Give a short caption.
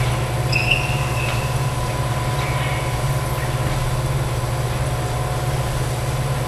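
Steady low hum with a few faint steady tones above it. Over it a badminton rally: two or three short high squeaks of court shoes on the wooden floor, and a couple of sharp clicks of a racket striking the shuttlecock.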